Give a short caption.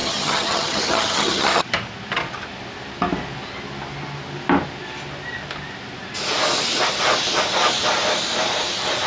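Air-fed spray gun hissing as it sprays a finish coat onto wood.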